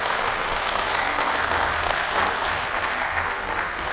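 Congregation applauding, a steady clapping at an even level.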